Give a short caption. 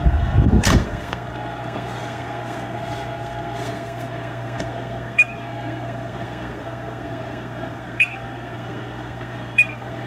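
Electric wall oven door shut with a thud.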